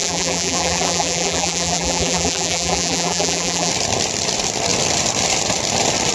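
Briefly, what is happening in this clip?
Corn kernels popping thickly in hot soybean oil in a large iron kadhai, stirred with a wooden paddle, as a dense continuous crackle. A steady noise runs underneath throughout.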